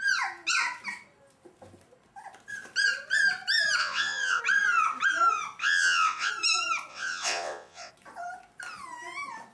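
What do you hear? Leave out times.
Sheltie (Shetland sheepdog) puppy whining and yipping.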